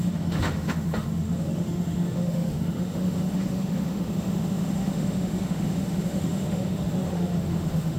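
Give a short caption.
Log truck's diesel engine running steadily, powering the hydraulic log loader as its grapple boom swings over the logs.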